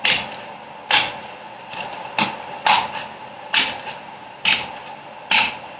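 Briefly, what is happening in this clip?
A bolo knife striking the shell of a husked mature coconut again and again to crack it open.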